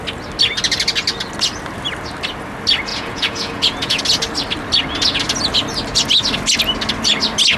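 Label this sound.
sparrow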